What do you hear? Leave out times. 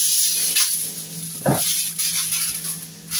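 Aluminium kitchen foil rustling and crinkling as a sheet is handled and pressed down over a pan.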